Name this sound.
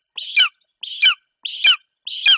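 eaglet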